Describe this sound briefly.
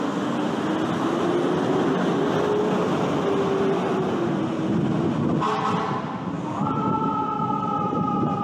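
Fire ladder truck on an emergency run, its engine and the traffic rumbling under a low whine that slowly rises in pitch.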